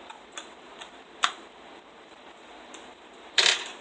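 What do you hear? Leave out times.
Sharp clicks and knocks of a USB cord being plugged into a NeurOptimal Z amp box as the cables are handled.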